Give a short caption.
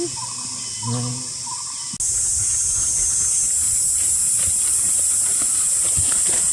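Steady high-pitched drone of insects in the grass and scrub.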